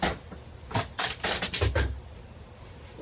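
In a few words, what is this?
knocks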